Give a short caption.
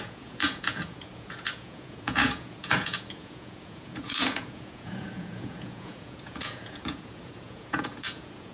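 Tweezers and small lock pins clicking and tapping against a metal pin tray as a lock cylinder is taken apart.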